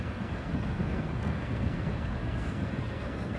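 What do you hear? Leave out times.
Freight train's boxcars and tank car rolling past, a steady rumble of steel wheels on the rails.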